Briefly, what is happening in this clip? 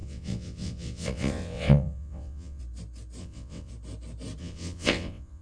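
Kitchen handling sounds.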